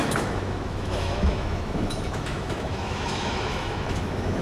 People Builing up the week market - Market
Building up the Weekly Market